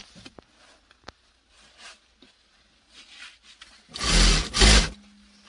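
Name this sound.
sewing machine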